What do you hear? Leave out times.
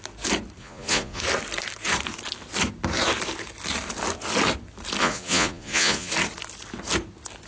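Hands squeezing, folding and stretching a thick pastel slime mixed with clay and small foam beads, giving irregular runs of sharp clicks and pops.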